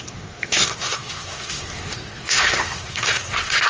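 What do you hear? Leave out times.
Water pouring and trickling in several short bursts, with quiet gaps between them and one sharp knock late on.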